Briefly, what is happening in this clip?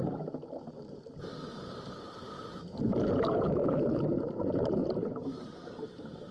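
Scuba diver breathing through a regulator underwater.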